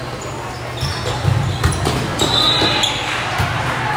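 Volleyball play in a gymnasium: a few sharp ball hits and bounces on the court, short high squeaks of shoes on the floor, and voices echoing in the hall.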